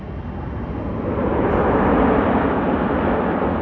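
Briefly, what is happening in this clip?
Jet engine noise of a Boeing 737-700 on landing, from its CFM56-7B turbofans.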